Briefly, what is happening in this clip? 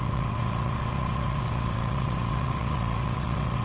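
Champion portable generator's engine running steadily at an even speed, its pitch holding constant while its new automatic voltage regulator is adjusted and the output voltage is brought up.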